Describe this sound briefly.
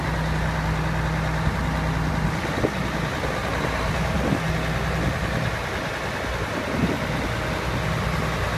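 Heavy truck's diesel engine idling steadily, a constant low hum under traffic hiss.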